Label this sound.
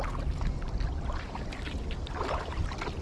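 kayak paddling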